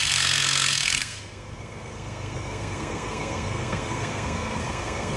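Cordless impact wrench hammering on a puller's forcing screw for about a second and a half, driving the puller to pull a pulley off the combine's separator gearcase shaft, then stopping abruptly. A short metallic clank comes near the end.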